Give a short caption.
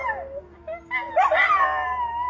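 Two small dogs howling together, long wavering howls that overlap and rise and fall in pitch, set off by sirens.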